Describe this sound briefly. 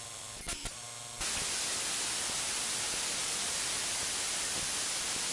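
Loud, steady static hiss fills the sound track with no speech, the sign of a lost audio feed or recording fault.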